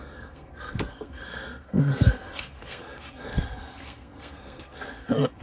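Handling sounds inside a fridge: a sharp click at the start, then a few short clicks and brief hisses as a trigger spray bottle of cleaner is worked.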